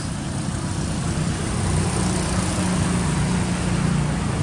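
A motor vehicle engine running steadily: a low rumble that grows a little louder about two seconds in.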